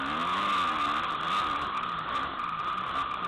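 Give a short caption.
Dirt bike engine heard close up, revving up and falling back again and again as it rides the track, with a few short knocks through the ride.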